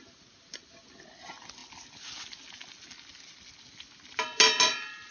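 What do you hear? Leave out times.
A campfire crackles under a pot of boiling water, with a few small clicks.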